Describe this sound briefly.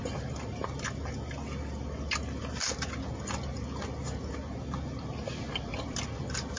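Close-up wet chewing and mouth sounds of a person eating tacos, with scattered sharp clicks and crunches, over a steady low hum.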